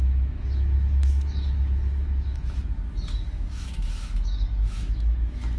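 Low rumble and handling noise on a phone microphone, with scattered clicks and a few short, faint high chirps.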